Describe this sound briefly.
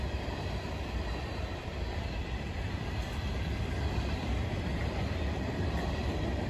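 Freight cars of a long Florida East Coast Railway freight train rolling steadily past: a continuous loud rumble of steel wheels on rail, with a few sharp metallic clicks along the way.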